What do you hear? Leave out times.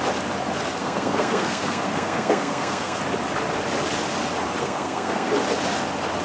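Small motor boat under way: a steady engine hum under rushing water, with wind buffeting the microphone.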